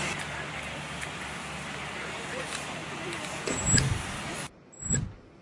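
A vehicle engine running steadily under outdoor street noise and faint voices, with a loud low thump about three and a half seconds in. The sound cuts off suddenly a little later, and another low thump follows.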